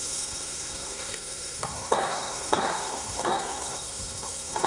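Food sizzling in a hot pan, a steady hiss, with several short, louder bursts of noise from about two seconds in.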